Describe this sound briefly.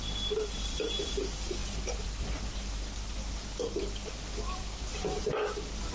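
A spoon knocking and scraping against a nonstick frying pan as Schezwan chutney is spooned into frying onion-tomato gravy, over a low sizzle.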